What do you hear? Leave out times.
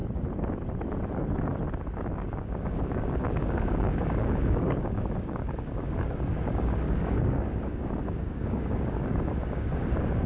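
Wind buffeting the microphone over the engine and tyre noise of a safari 4x4 driving on a dirt track, rising and falling as it goes.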